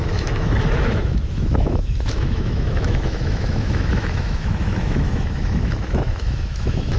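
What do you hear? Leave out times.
Mountain bike descending a rough enduro trail: constant wind buffeting the microphone, with frequent sharp clicks and rattles from the bike and tyres over rocky ground.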